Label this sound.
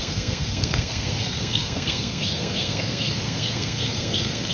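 chirping animal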